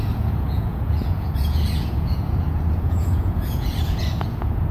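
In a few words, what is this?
bird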